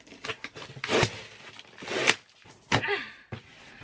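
A cardboard shipping box being torn open by hand: three loud rips about a second apart, with smaller clicks and rustles of cardboard between them.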